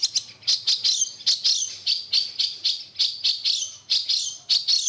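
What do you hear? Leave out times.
Long-tailed shrike (cendet) singing: a fast, unbroken stream of sharp chirps and trills.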